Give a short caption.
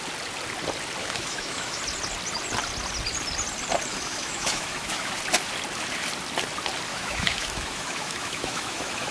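Steady rush of a mountain creek running over rocks, with footsteps crunching on a gravel trail and occasional clicks of boots on stone.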